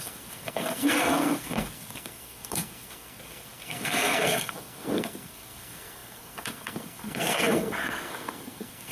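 Hollow plastic pumpkin shell being handled and turned on a countertop: several bursts of rubbing and scraping, with a few sharp clicks between them.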